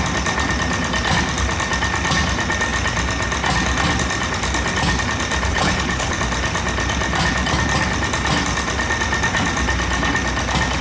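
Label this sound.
stationary engine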